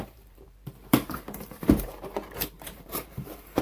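Cardboard shipping box flaps being pulled open and the crumpled kraft paper packing inside rustling: a sharp crackle right at the start, then a run of separate, irregular crinkles and scrapes.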